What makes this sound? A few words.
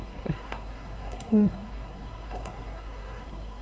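keyboard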